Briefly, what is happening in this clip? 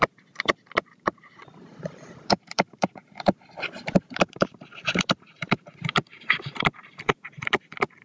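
Stylus tapping and scratching on a tablet screen during handwriting.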